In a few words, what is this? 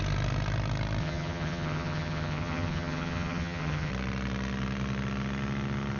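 engine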